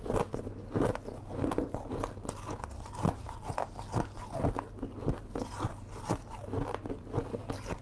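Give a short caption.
Close-miked biting and chewing of a lump of freezer frost: many irregular soft crunches and crackles in quick succession.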